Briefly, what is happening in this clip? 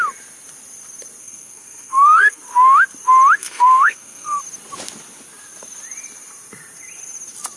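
Short rising whistled notes in quick runs of three or four, repeated several times, over a steady faint high insect drone.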